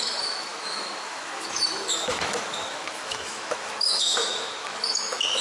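Basketball game play: sneakers squeaking on the court floor in short high chirps, coming in flurries, with a ball bouncing a few times about one and a half seconds in.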